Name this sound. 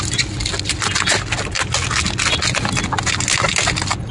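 plastic packaging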